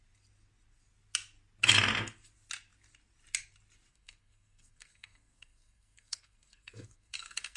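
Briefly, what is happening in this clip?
Plastic Lego Duplo bricks clattering and clicking as they are handled, in bursts with short pauses between.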